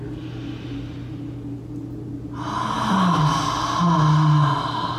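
A woman breathes in quietly, then sighs out loud through an open mouth: a long breathy exhale of about two seconds with a low voiced tone that falls in pitch. It is a deliberate sigh used to release tension in the body.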